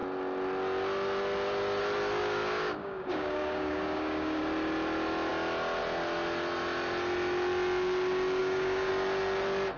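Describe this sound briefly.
Spec Corvette's V8 engine at racing speed, heard from inside the car.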